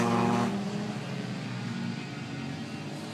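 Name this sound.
motorcycle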